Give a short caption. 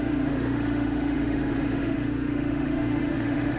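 Small single-cylinder trail motorcycle engine running at a steady cruising speed, with riding noise, its pitch holding nearly constant.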